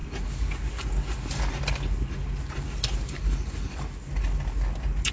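A person chewing a mouthful of doner kebab with onions: scattered wet mouth clicks over a low, steady rumble.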